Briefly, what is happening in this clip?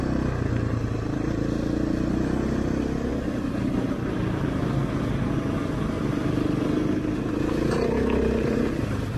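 KTM trail motorcycle engine running under way, heard from the bike itself.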